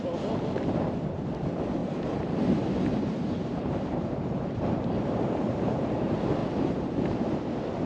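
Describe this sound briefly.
Steady wind rushing over a helmet-mounted action camera's microphone while snowboarding downhill.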